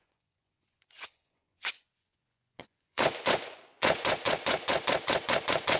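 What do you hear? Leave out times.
PSA Sabre 15 AR-15 rifle in 5.56 fired semi-automatically: a few handling clicks, one shot.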